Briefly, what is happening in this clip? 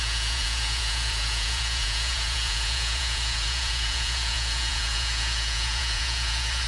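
Steady low engine idle with a constant hiss over it, the hiss of oxygen flowing through a resuscitation mask held to a cat's face.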